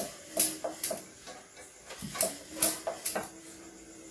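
A handful of separate light clinks and knocks of cooking utensils on a gas stove (a wire roti rack and a flat griddle) as rotis are cooked.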